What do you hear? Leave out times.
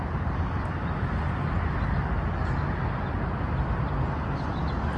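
Road traffic noise with a steady low rumble.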